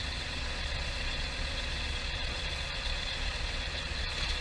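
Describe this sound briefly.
DAF eight-wheel grab lorry's engine running steadily as a faint low hum with a thin steady whine over it, while the loader crane swings the empty grab out.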